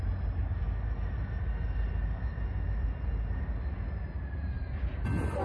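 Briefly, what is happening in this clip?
Diesel freight locomotives rumbling low as they move slowly along the track.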